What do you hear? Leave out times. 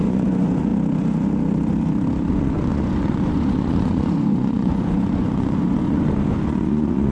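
Briggs & Stratton LO206 single-cylinder four-stroke kart engine running at race speed, its pitch climbing along the straights and falling with the throttle for corners.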